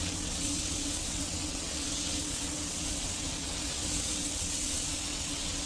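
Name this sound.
spray gun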